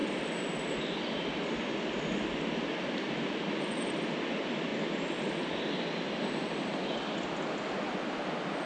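Steady rushing of flowing river water, an even unbroken noise.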